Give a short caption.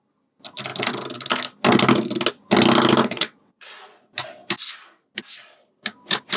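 Small magnetic balls clicking and snapping together as they are handled and set into place, in quick runs of sharp clicks with pauses between.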